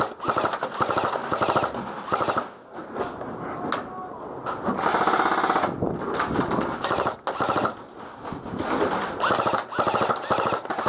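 Airsoft rifles firing rapid full-auto bursts, the shots in quick rattling runs. There is a lull in the middle with one sharp snap, then more bursts near the end.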